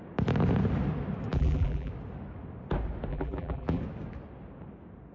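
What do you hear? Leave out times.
Aerial firework shells bursting overhead.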